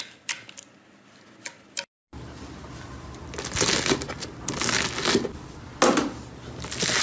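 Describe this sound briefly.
Hands squishing and pressing slime, making sharp wet clicks and pops as air pockets burst.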